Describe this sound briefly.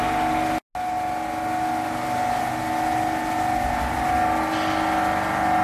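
Alpma SC150 cheese wedge cutter running, a steady machine hum and whine from its drives and conveyor.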